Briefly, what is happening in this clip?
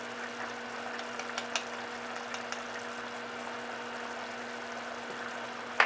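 Pot of chili broth bubbling at a boil over a steady low hum.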